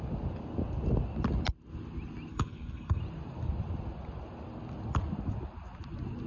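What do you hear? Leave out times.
Wind buffeting the microphone, with a handful of sharp, irregularly spaced knocks from a basketball bouncing on asphalt and being caught; the loudest knock comes late.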